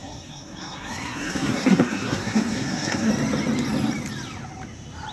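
Battery-powered children's ride-on toy jeep driving over asphalt: its small electric motors and gearboxes whir and the hard wheels rumble, getting louder about a second in and fading near the end.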